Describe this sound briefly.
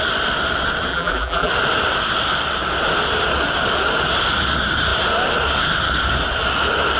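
Rushing wind on a skier's body-worn camera mixed with the hiss of skis sliding over packed snow during a downhill run, swelling and easing as the skier turns and gathers speed.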